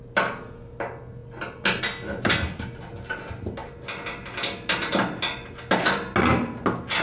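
Phillips screwdriver unthreading a screw from the enamelled steel bottom panel of a gas range oven: a quiet, irregular run of small clicks and metallic scrapes as the screw turns.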